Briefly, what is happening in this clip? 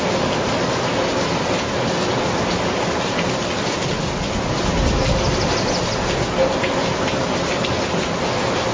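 Steady rain falling on garden leaves: a dense, even hiss of rain with many sharp individual drop ticks.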